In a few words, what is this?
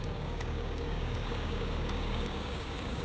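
car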